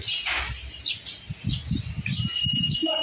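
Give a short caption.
Scuffs and dull thuds of a young elephant rolling in dry sand and heaving itself up. Steady high ringing tones sound over it.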